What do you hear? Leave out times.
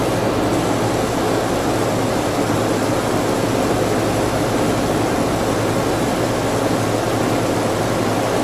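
Steady room tone: an even hiss with a faint low hum, with no events.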